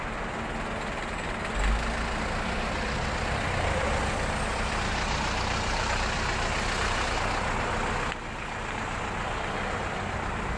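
Street traffic: vehicle engines running, with a steady low rumble under a broad rushing noise that builds and then drops off suddenly about three-quarters of the way through.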